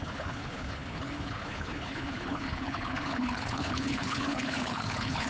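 Fountain water running and splashing around a spiral metal sculpture, a steady rushing hiss that grows louder and splashier about two thirds of the way in.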